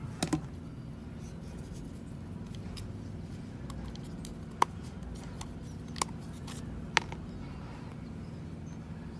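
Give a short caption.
Handling noise from an angle grinder's plastic motor housing and loose parts.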